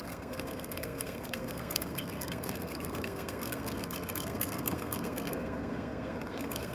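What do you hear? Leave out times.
Wire whisk beating a thickening whipped coffee mixture in a ceramic bowl: rapid, steady clinking of the wires against the bowl.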